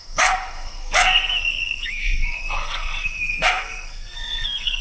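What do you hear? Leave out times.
Canine barking and yipping.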